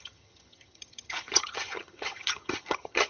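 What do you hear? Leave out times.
Close-up biting and chewing of a raw aloe vera leaf, skin and all: repeated crisp crunches in clusters.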